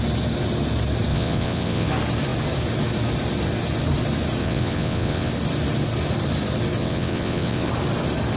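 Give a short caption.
Steady machine hum.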